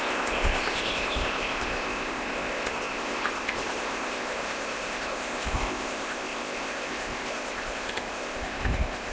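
Steady rushing noise of running water. A louder low rumble cuts in suddenly near the end.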